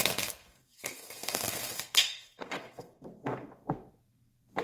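A deck of tarot cards being riffle-shuffled on a wooden table: two bursts of fast card flutter in the first two seconds, then a run of lighter clicks and taps as the deck is handled and squared, with one sharp tap near the end.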